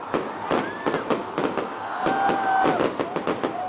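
Aerial fireworks going off: rapid, irregular popping and crackling bangs, several a second, with a few drawn-out high tones over them in the second half.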